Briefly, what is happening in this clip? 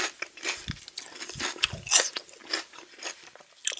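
Close-up crunching and chewing of raw baby carrots and celery sticks, a rapid run of sharp crisp crunches that comes in clusters with short pauses between bites.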